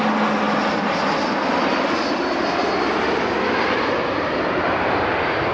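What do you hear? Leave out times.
Business jet with twin rear-mounted turbofans flying past low on landing approach: steady jet engine noise.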